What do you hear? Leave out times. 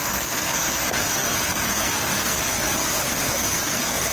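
Steady rushing of a nearby river.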